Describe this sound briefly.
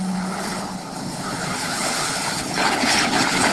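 Off-road 4x4's engine running some way off, slowly getting louder.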